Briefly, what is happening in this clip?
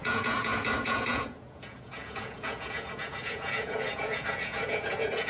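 A utensil stirring and scraping in a sauté pan as butter is worked into a white wine reduction.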